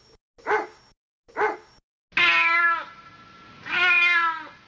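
A hound dog calling: three short barks, then two drawn-out bays, each about three-quarters of a second long.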